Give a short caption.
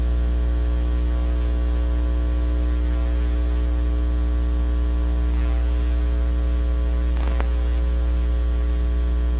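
Steady electrical mains hum with a long stack of overtones, as from an idle sound system.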